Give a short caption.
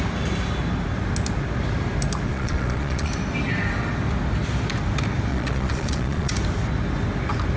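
Computer keyboard keys clicking in scattered, irregular keystrokes as commands are typed, over a steady low hum. Two sharper clicks stand out.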